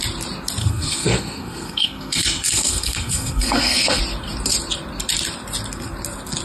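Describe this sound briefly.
A utility-knife blade cutting and scraping through a crumbly soap ball, giving faint, irregular crackles and crunches.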